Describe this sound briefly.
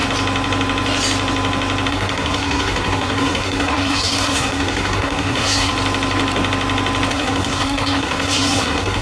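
Film projector running: a steady mechanical hum and clatter, with scattered sharp clicks.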